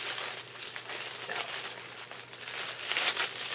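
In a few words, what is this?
packaging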